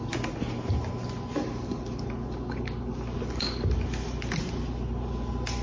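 Scattered light clicks and taps of a plastic water bottle being handled and its screw cap twisted, with a dull thump about three and a half seconds in, over a faint steady hum.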